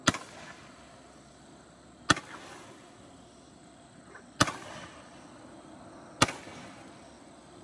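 Consumer roman candle firing four shots, about two seconds apart. Each is a sharp pop with a short echoing tail as a star is launched.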